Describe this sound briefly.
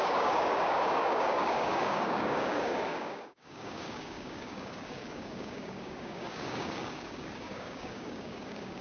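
Ballistic missile's rocket motor at launch.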